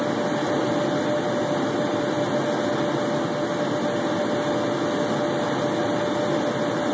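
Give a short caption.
Steady cabin noise of an Embraer Phenom 100 twin-turbofan light jet in flight.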